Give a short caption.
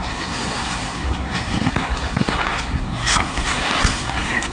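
Footsteps crunching on a gravel path, irregular and uneven, over a low rumble of wind on the microphone.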